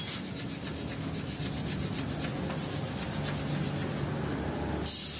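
A hand tool scraping and rubbing along the metal top edge of a removed Ford Ranger radiator, in fast repeated strokes, during radiator servicing.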